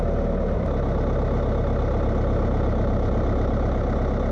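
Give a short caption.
Caterpillar D4C bulldozer's diesel engine running steadily.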